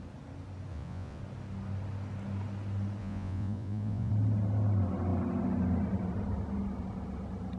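A motor vehicle's engine with a low, steady hum, growing louder to a peak about four and a half seconds in and then easing off a little, like traffic passing on the street.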